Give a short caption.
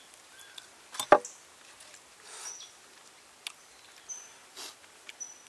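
Crisp roasted duck skin and meat crackling and tearing as a knife cuts in and hands pull it apart.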